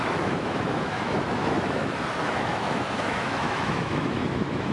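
Steady rushing noise of multi-lane freeway traffic, the tyres and engines of many passing cars blending into one continuous sound with no single vehicle standing out.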